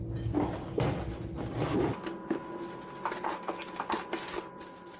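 Thin plastic food bag crinkling and rustling as a ball of dough is pushed into it, an irregular run of light crackles that grows busier about two seconds in.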